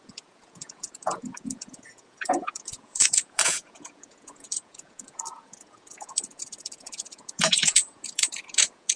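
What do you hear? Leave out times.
Irregular clicks, taps, rattles and scrapes of plastic switch-board parts being handled as a 5-pin and a 2-pin socket are fitted into a PVC modular board.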